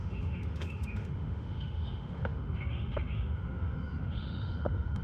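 Birds chirping in short repeated phrases over a steady low rumble, with a few faint clicks.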